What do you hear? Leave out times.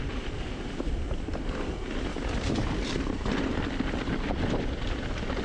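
Wind buffeting the microphone of a mountain bike descending dirt singletrack at speed, with steady tyre noise and frequent knocks and rattles from the bike over roots and rocks.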